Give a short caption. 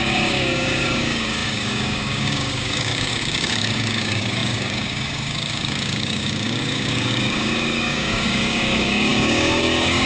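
Quad bike engine running, its pitch rising and falling repeatedly with the throttle over a rough dirt track.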